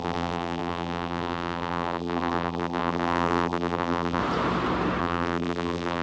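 Steady rumble of vehicles running outdoors, with no sharp knocks or horn.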